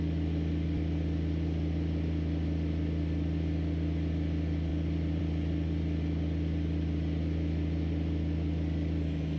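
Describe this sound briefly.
Kubota BX23S subcompact tractor's three-cylinder diesel engine running at a steady speed, a constant low hum with no revving.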